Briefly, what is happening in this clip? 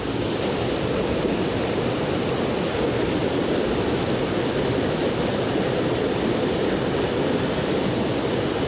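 Mountain stream rushing over boulders and cobbles, a steady wash of water.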